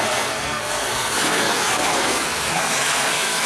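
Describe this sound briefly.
Radio-controlled electric trucks running on an indoor dirt track.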